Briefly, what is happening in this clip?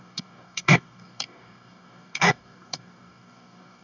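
Computer mouse buttons clicking: about eight short, faint clicks.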